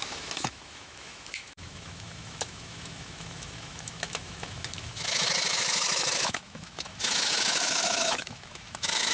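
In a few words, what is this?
wood cutting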